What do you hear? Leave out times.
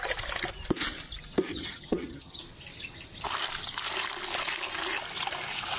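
A stream of water poured from a height into clay bowls, splashing over tomatoes and onions as they are rinsed.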